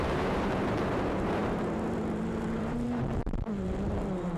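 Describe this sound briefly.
Quadcopter's brushless motors and propellers whining, heard from the onboard camera, the pitch sliding up and down as the throttle changes, over heavy wind rush on the microphone.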